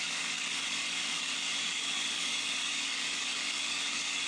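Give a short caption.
Countertop electric blender running steadily, its motor giving a constant hum and high whine as the blades chop cauliflower pieces in water into crumbles.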